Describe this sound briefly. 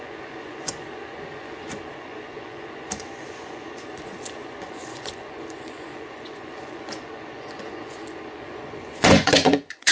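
Glittery slime being squeezed and kneaded by hand, giving scattered small clicks and pops over a steady low hum.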